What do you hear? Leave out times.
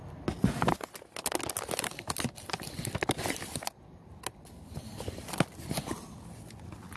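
Foil-lined bag of Wise lightly salted potato chips crinkling as it is handled, with the chips rustling inside.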